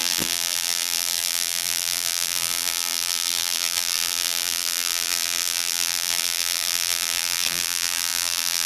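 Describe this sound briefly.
Chicken breasts sizzling steadily in hot oil in a frying pan, with a few small knocks as a fork turns the pieces.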